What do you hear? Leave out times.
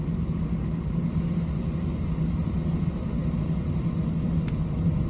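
Airbus A320 jet engines heard inside the cabin over the wing, running with a steady low rumble.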